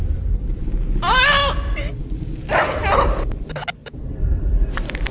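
Advert soundtrack: a deep, steady rumble with two short, high-pitched strained cries, about a second and a half and two and a half seconds in, and a few sharp clicks near the end, where the rumble cuts off.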